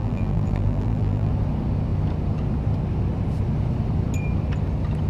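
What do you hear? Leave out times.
Metal flagpole hardware (halyard clips and rope) clinking against the pole in the wind: a few light, scattered metallic pings over a steady low rumble of wind and traffic.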